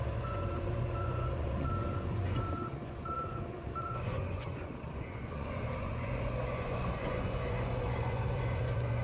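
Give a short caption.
Diesel engine of a JCB 3DX backhoe loader running loud and steady.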